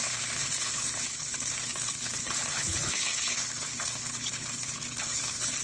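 Salmon fillets sizzling in hot oil in a cast-iron skillet: a steady frying hiss. Short clicks and scrapes come through as a spatula works the fillets against the pan.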